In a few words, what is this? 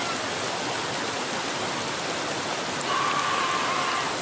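waterfall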